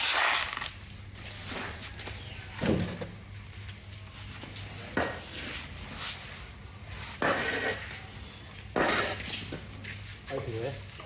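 Shovel scraping and knocking on a wet concrete floor, half a dozen separate strokes. The first is a long scrape and the loudest, and two of the later strokes are sharp knocks.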